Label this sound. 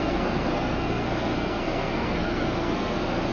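subway train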